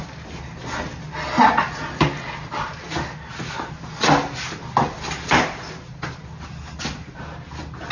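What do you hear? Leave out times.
Two people wrestling on a tile floor: scuffling and grunting, broken by irregular sharp knocks and thuds.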